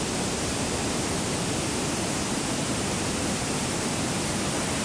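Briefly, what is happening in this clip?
Loud, steady rushing of a river's whitewater rapids and cascades pouring over rocks, unbroken throughout.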